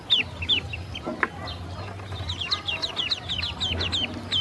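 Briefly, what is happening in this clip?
Ducklings peeping.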